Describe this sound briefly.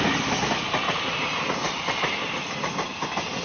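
Coaches of a passing parcel train running close by at speed: a steady, loud rush of steel wheels on rail with rapid clattering over the rail joints, which continues throughout.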